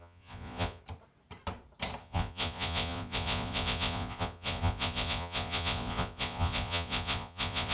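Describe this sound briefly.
Olympia Traveller portable manual typewriter being typed on.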